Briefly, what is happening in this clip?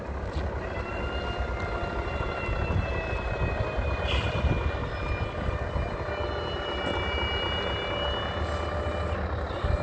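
Heavy semi-truck's diesel engine running low and steady as it slowly tows a wooden cabin on a low-loader trailer.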